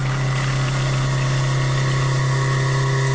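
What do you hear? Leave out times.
Large Ibarmia CNC machining center running steadily, with a strong low hum and several steady higher tones.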